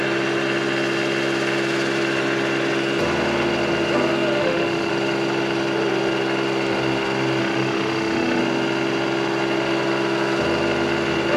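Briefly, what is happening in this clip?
Small 80cc engine of a 2022 Mondial Turismo scooter running steadily while under way, its low note shifting a few times as the throttle changes.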